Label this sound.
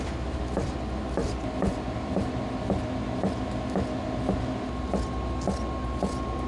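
knife chopping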